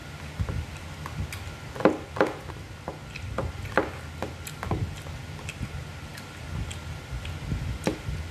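Metal spoon and fork tapping and scraping against a plastic food container as noodles are scooped up: a scatter of sharp clicks, the two loudest about two seconds in, over a low steady hum.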